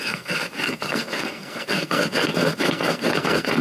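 Black crayon in its holder rubbed back and forth across a sheet of paper laid over a design plate: quick, scratchy strokes, several a second, growing louder about halfway through.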